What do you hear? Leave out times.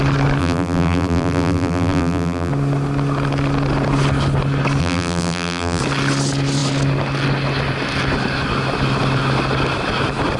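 Tow boat's engine droning at a steady pitch under rushing water spray and wind, heard from the kneeboarder being towed behind it.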